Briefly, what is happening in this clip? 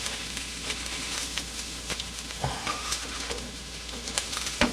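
Porcini omelette sizzling steadily in a nonstick skillet, with scattered scrapes and knocks of a slotted spatula against the pan as the omelette is flipped over on itself.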